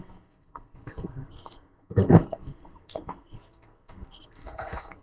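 Close-up eating sounds of rice, curry and boiled egg eaten by hand: wet chewing and mouth smacking clicks. The loudest moment is a short low vocal sound about two seconds in, and a brief hiss comes near the end.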